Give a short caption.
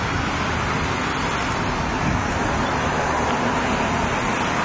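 Steady road traffic noise.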